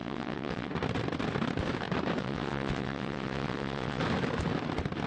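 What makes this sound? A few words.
fireworks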